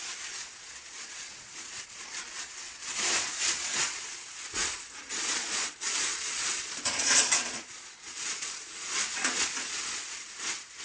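Thin plastic bag rustling and crinkling in irregular bursts as it is handled.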